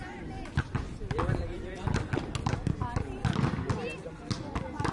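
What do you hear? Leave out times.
Volleyballs being hit and bouncing on the ground.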